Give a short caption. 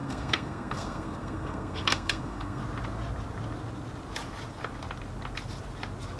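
Scattered plastic clicks and light knocks from the housing of a Ricoh MP 4054 copier drum-and-developer unit being handled and unlatched.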